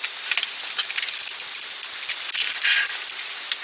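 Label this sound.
hand tools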